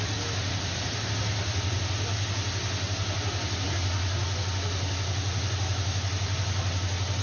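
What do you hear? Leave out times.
Passenger train running slowly, heard from an open carriage door: a steady low rumbling drone with a few sharp clicks.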